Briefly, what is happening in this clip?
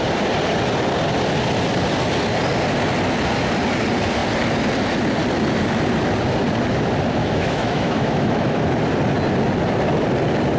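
Steady rushing wind buffeting the microphone of a camera worn by a skydiver under an open parachute canopy.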